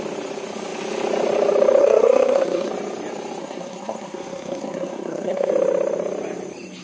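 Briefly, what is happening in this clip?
Sowangan hummer on a flying gapangan kite droning.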